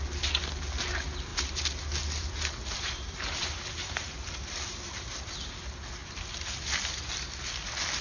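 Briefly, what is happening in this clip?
Footsteps through grass and dry fallen leaves, from a person walking and dogs running about: irregular crunches and rustles.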